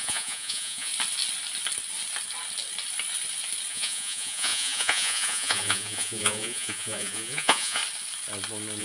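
A whole chicken frying in hot oil in an iron wok, sizzling steadily with frequent sharp crackles and pops. A low voice-like hum comes twice in the second half.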